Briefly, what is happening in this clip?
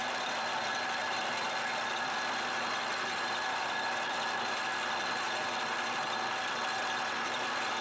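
Atlas Craftsman 12-inch lathe running loud and steady while its spindle-mounted cutter cuts the first tooth of a gear under power crossfeed. A steady whine sits over the machine's running noise.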